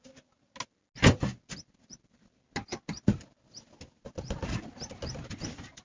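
Felt-tip marker writing on a flattened tinplate sheet: light taps and clicks of the tip and sheet, then a second or two of scratchy strokes with small squeaks as letters are drawn.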